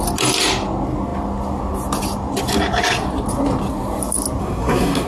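A short scraping rub about half a second in, then scattered light clicks and taps of a metal screwdriver against the CD player's circuit board and metal chassis.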